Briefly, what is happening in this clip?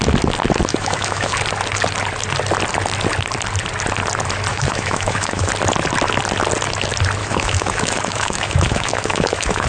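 Rain pattering: a steady hiss with a dense, irregular crackle of drop hits, a few louder ones standing out.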